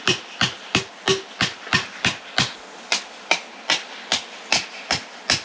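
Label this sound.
hammering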